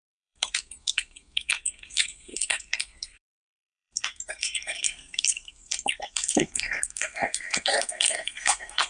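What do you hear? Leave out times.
Cat chewing and tearing at raw meat, close-miked.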